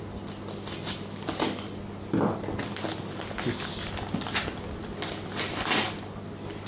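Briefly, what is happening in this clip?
Packaging being handled on a wooden desk: a small cardboard box turned over in the hands and a plastic-bagged item picked up, giving scattered sharp knocks and taps with light rustling. A low steady hum sits underneath.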